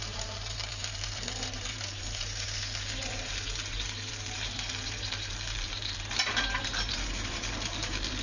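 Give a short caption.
Patisapta crepe batter sizzling gently in a nonstick pan.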